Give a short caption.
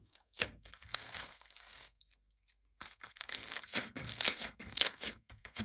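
Pink glossy slime mixed with clay being pressed, stretched and pulled by hand, giving rapid wet crackles and pops as air trapped in the slime bursts.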